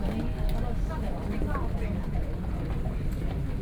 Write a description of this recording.
In the hospital, Collar counter drugs, Binaural recordings, Zoom H4n+ Soundman OKM II